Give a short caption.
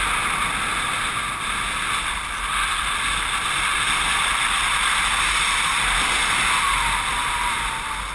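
Wind rushing past a paraglider pilot's camera in flight: a steady airy hiss that swells and eases several times.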